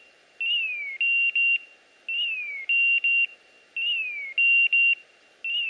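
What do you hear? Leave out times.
Dog beeper collar in point mode, signalling that the English setter is standing motionless on point.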